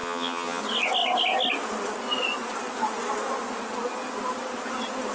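Honey bees buzzing steadily around an open nuc hive and the frame of bees lifted out of it, a faint, even hum. A short run of high chirps comes about a second in.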